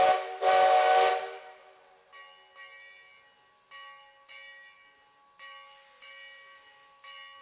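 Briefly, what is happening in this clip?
Sierra Railway No. 3's rebuilt steam whistle sounds two short blasts, the signal that the 4-6-0 steam locomotive is about to move.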